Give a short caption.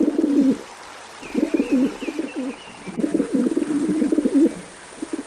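Rock pigeons cooing.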